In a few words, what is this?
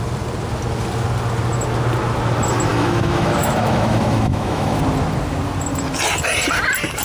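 cat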